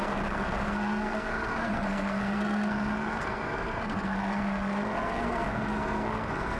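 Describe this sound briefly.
Rally car's engine heard from inside the cockpit, driven hard on a gravel stage over steady tyre and gravel noise.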